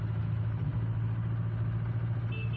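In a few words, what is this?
car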